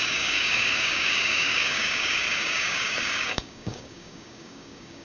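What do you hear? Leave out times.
Long draw on a Joyetech Cuboid Mini e-cigarette with a stainless-steel notch coil: a steady airy hiss of air pulled through the tank as the coil fires.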